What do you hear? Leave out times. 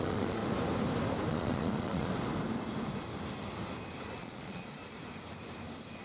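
Freight train of sliding-wall covered wagons rolling past as it arrives at the station: a steady loud rumble of wheels on rails.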